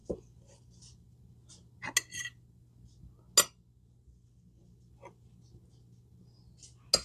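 Serving utensil and dishes clinking as roasted radishes are put onto plates: a few scattered light clinks, the sharpest about three and a half seconds in and near the end, over a faint steady low hum.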